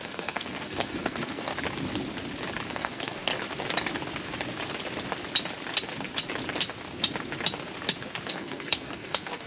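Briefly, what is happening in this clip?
Heavy rain and hail pelting down, a steady rush dense with sharp ticks of hard impacts.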